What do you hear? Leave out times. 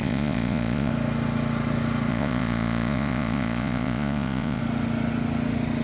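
Small single-cylinder gasoline engine driving a malacate (builder's concrete hoist), running steadily at an even speed.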